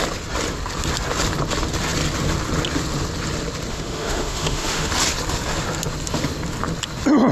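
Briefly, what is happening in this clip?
Mountain bike rolling over a leaf-covered dirt trail: steady tyre noise with frequent rattles and knocks from the bike over bumps.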